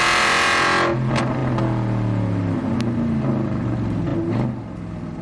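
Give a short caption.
Aston Martin V8 Vantage GT4 race car's V8 engine heard from inside the cabin, pulling hard through the gears.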